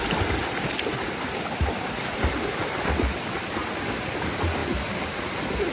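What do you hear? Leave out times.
Continuous splashing and churning of water from two people swimming hard across a pool, growing a little fainter as they move away.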